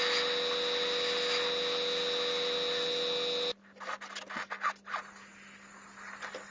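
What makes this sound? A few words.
airbrush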